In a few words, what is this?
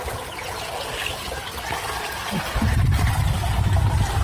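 water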